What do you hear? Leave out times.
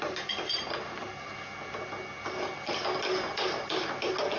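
Steel tooling clinking and knocking as a tap is changed over by hand on a milling machine.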